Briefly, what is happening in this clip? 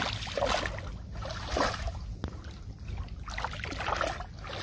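Shallow pond water sloshing and trickling as hands grope through water and mud into crab burrows, with irregular small splashes.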